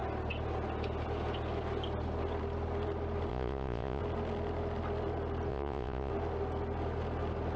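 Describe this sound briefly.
A 1944 Ford 2N tractor's four-cylinder flathead engine running steadily, heard from the driver's seat.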